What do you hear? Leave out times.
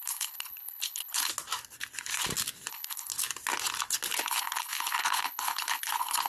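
A wax-paper trading card pack being torn open and its wrapper crinkled.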